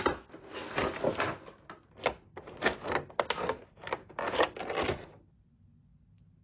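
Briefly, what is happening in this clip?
Toy packaging and a toy being handled during an unboxing.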